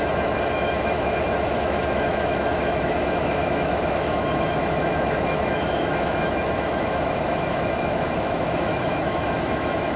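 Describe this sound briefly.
Diesel locomotive engine running steadily.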